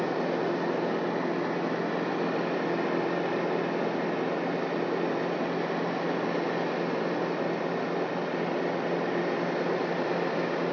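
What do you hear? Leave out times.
Steady engine drone inside the cabin of a small private jet climbing out after takeoff.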